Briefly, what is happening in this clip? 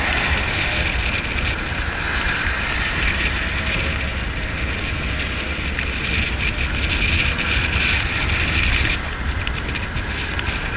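Wind rumbling over a bicycle-mounted GoPro's microphone as the bike rolls along a paved path, with traffic hiss from cars on the road alongside, swelling a few times as they pass.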